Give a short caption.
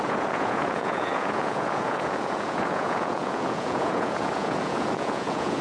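Surf breaking and washing over a rocky reef shoreline as a continuous rushing noise that swells and eases, with some wind on the microphone.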